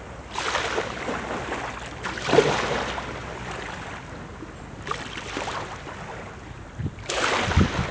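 Small waves lapping and washing up on a sandy beach, each swelling and fading, four washes about every two to three seconds.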